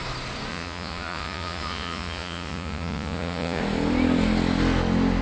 Sec., Zhongshan Rd., 宜蘭市中正里 - At the roadside
Traffic Sound, At the roadside
Sony PCM D50+ Soundman OKM II